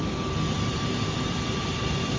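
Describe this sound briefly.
Haas VR-11B machining center's spindle spinning a tool with no cut, a steady machine hum with a thin whine.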